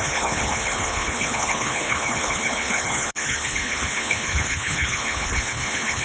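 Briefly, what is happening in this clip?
Electric airless paint sprayer running, its pump motor going with the hiss of stain spraying from the gun.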